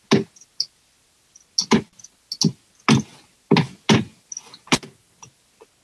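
Irregular clicks and taps at a computer, about a dozen, some in quick pairs, with the sharpest and loudest click about five seconds in.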